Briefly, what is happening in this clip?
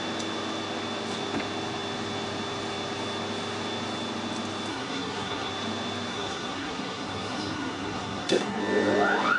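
Metal lathe running steadily as an 8 mm die cuts a thread on a steel shaft.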